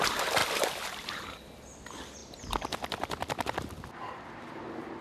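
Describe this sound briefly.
Boxer dog splashing through a shallow, fast-flowing stream.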